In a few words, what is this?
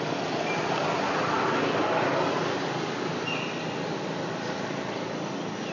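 traffic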